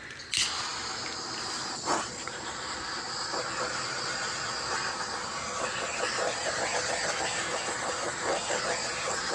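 A handheld torch is clicked alight about half a second in, then its flame hisses steadily as it is passed over wet acrylic pour paint to pop air bubbles.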